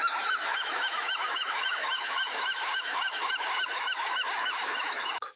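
Many birds honking at once in a dense, overlapping chorus that cuts off abruptly about five and a half seconds in.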